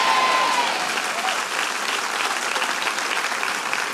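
Congregation applauding in a large hall, loudest in the first second and then settling to a steady level.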